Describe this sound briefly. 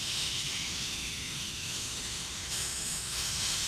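Fine white sand poured from a cup into a miniature diorama, a steady hiss in two long pours, with birds chirping in the background.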